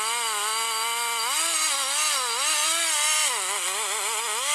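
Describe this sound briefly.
Two-stroke chainsaw cutting into a large tree trunk under load, its engine pitch repeatedly dipping as the chain bites and recovering.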